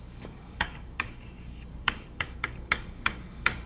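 Chalk writing on a blackboard: a string of sharp taps and short scratches as the chalk strikes and drags across the board, starting about a second in.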